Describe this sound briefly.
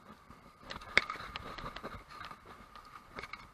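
Footsteps crunching and scraping through dry leaves and brush on rock, in irregular bursts.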